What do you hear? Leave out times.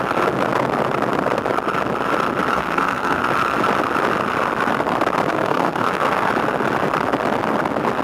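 de Havilland Tiger Moth's Gipsy Major four-cylinder inverted engine running steadily in flight, mixed with the rush of the slipstream through the open cockpit.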